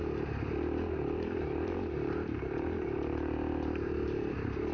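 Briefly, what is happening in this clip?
Kawasaki KLX300's single-cylinder four-stroke engine running steadily under way, with some clatter.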